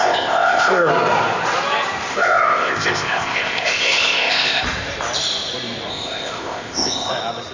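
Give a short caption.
Volleyball rally in a gymnasium: the ball is struck sharply again and again amid players' and spectators' shouts and chatter in an echoing hall.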